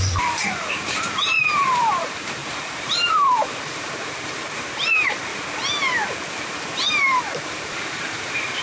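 Kittens mewing faintly: about six short, high, thin calls that arch up and fall in pitch, a couple overlapping.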